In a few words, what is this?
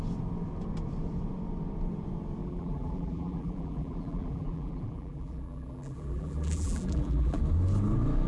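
car engine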